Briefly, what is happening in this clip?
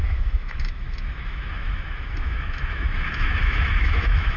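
Snowboard base and edges sliding and scraping over bumpy, cut-up packed snow, a continuous rushing hiss that surges louder at a few points, with wind rumbling on the microphone.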